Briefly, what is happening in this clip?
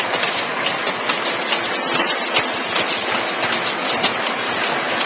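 Packaging machinery and its belt conveyor running, a steady clatter with many rapid, irregular clicks and ticks.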